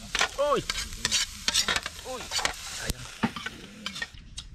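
Plastic ladle scraping and scooping cooked rice out of a hot metal wok, in quick repeated strokes, a few of them giving a short squeak, over a faint sizzle.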